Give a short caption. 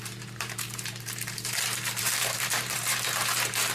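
Small clear plastic packets of diamond-painting drills being handled and shuffled, crinkling, with small clicks of the drills shifting inside.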